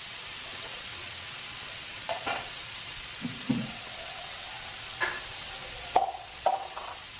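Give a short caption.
Diced carrot and potato sizzling steadily as they fry in oil in a nonstick wok.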